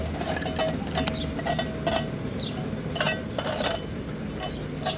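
Pebbles and shingle clinking in scattered small clicks and knocks, with a faint steady tone coming and going.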